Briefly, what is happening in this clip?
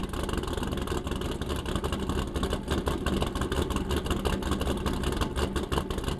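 Camshaft-modified C6 Corvette Z06 LS7 V8 with Corsa exhaust, running at or near idle with an uneven, choppy lope from its Lingenfelter GT21 camshaft.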